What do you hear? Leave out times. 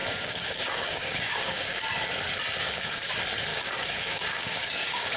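Spiced vegetables and eggs sizzling in oil in a steel wok, with a metal spatula scraping and clicking against the pan as they are stirred in with freshly added masala paste.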